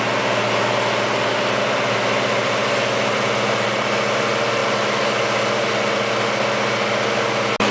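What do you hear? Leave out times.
Large turbocharged Mitsubishi S12R diesel engine of a 1250 kW Katolight generator set running steadily.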